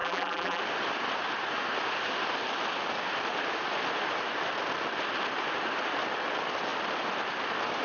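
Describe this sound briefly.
Steady rush of air and running noise of a regional train at speed, heard from an open carriage window.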